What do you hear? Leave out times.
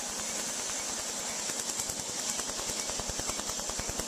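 Tattoo-removal laser firing a rapid, evenly spaced train of snapping pulses against the skin, over a steady hiss of cooling air blown onto the treated spot.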